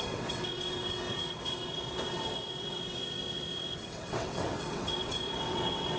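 Kolkata electric tram running along street rails, with a high steady whine that breaks off about halfway and returns near the end. A single knock comes a little after halfway, over general street traffic noise.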